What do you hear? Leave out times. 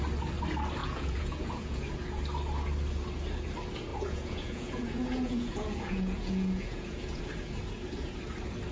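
Water running and sloshing in a top-loading washing machine's tub full of towels and soapy water, a steady rushing sound.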